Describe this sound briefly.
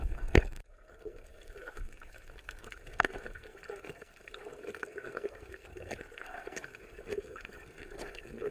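Muffled water sloshing and gurgling around a camera held underwater.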